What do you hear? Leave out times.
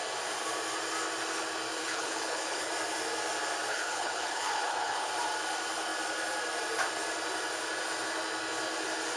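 Fadal 4020 vertical machining centre running with a steady whirring hum.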